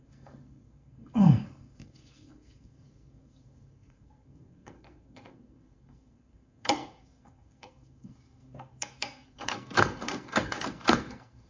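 Throttle linkage of a Mercedes OM617 diesel clicking as it is reconnected and worked by hand after lubrication: one sharp click about six and a half seconds in, then a quick run of loud clicks over the last three seconds. A brief sound falling in pitch comes about a second in.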